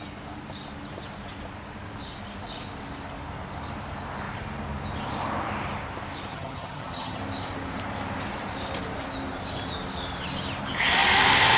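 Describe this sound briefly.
Songbirds chirping in quick short notes over a low steady hum of honey bees working weeping cherry blossoms.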